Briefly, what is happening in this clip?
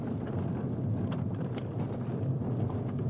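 A vehicle driving on a dirt and gravel road: steady low engine and tyre rumble, with a few short rattles or knocks.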